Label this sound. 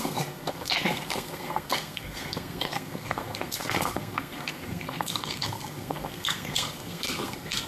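noodle slurping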